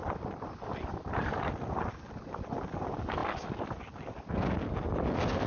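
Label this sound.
wind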